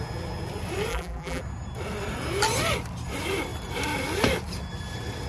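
Traxxas TRX-4 Bronco RC crawler's electric motor and geartrain whining in several short pulls, the pitch rising and falling as the throttle is worked on a rock climb. A single sharp click about three quarters of the way through is the loudest moment.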